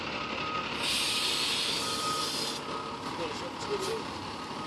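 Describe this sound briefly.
Fire engine backing up.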